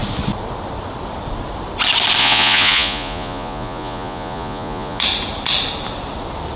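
Airsoft electric gun firing a short full-auto burst of rapid, evenly spaced shots lasting just under a second, followed a couple of seconds later by two single sharp cracks about half a second apart.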